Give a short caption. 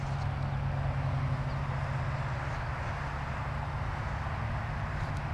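Steady hiss of lawn sprinklers spraying across a canal bank.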